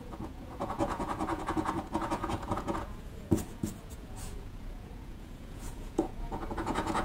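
A coin scraping the scratch-off coating from a paper scratch card, in two spells of rapid back-and-forth strokes, one from about half a second in and another near the end, with a few sharp clicks between.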